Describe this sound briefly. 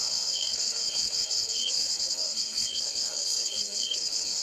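A steady, high, pulsing chorus of insects trilling, with short separate chirps repeating at uneven intervals over it.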